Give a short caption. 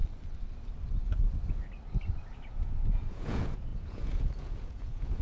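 Wind buffeting the microphone outdoors: an uneven low rumble that swells and drops.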